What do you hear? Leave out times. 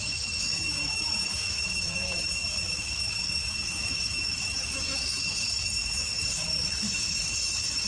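Insects droning steadily, holding several unbroken high-pitched tones.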